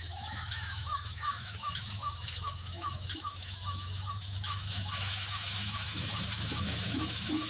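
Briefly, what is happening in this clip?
Plastic bag rustling as raw chicken pieces are shaken out.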